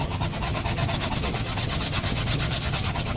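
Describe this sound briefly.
Coloured pencil (Arteza Professional) rubbing on coloring-book paper in quick, even back-and-forth strokes, faint, as a background is shaded in layers with the pressure slowly increasing.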